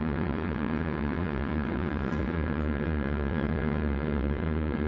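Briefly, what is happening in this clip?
Scania truck's diesel engine running steadily under way, heard from inside the cab.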